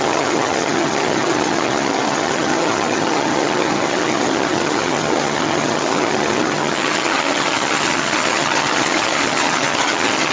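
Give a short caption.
Steady rush of a small stream pouring and splashing between boulders.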